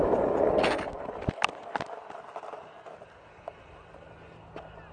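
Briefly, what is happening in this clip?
Skateboard wheels rolling over asphalt with a steady rumble.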